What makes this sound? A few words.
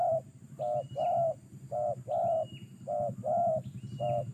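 dove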